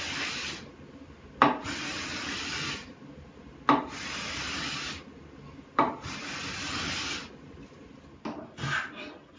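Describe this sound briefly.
Hand plane taking long strokes across a solid mahogany case top.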